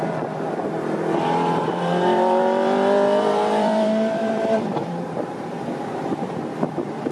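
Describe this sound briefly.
Ferrari 430 Scuderia Spider 16M's 4.3-litre V8 heard from the open cockpit while driving, over wind and road noise. Mostly a steady engine note.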